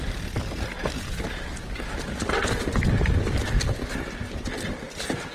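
Mountain bike riding over a rooty dirt trail: knobby tyres rolling over leaves and soil, with a rapid clatter of knocks and rattles from the bike as it hits roots and rocks, and a low rumble that is loudest about halfway through.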